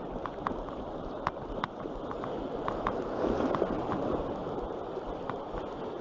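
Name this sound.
river rapids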